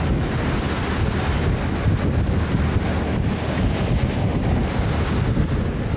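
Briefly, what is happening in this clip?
Wind buffeting the microphone over the steady rush of the bow wave and spray along the hull of a motor yacht running at about 14 knots, with a low drone underneath.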